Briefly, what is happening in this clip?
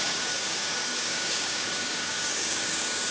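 Compressed air hissing steadily at the pneumatic valve grinding machine.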